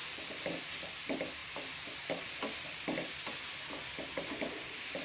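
Sliced onions sizzling as they sauté in coconut oil in a non-stick pan, a spatula stirring them in quick strokes about three times a second.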